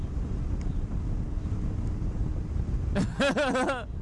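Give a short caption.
Wind buffeting a helmet-mounted microphone on a moving motorcycle, a steady low rumble.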